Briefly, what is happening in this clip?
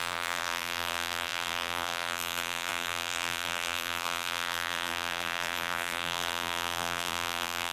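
Chicken and pineapple in sauce sizzling and bubbling in a metal camp pot.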